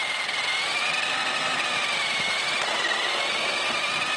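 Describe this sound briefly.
Radio-controlled model race car's motor running at speed, heard close up from the car itself, its high pitch rising and falling with the throttle.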